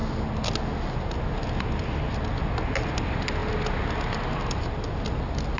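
Scattered light clicks and knocks of climbing hardware and gear on a harness as a climber moves in a tree, over a steady low background rumble. The two sharpest clicks come about two and a half seconds in and near the end.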